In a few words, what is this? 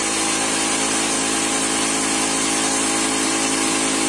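air rifle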